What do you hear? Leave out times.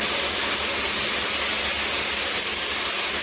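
Rice and onion-tomato masala sizzling in hot oil in an aluminium pressure cooker, with a steady frying hiss. A metal slotted spoon stirs through it.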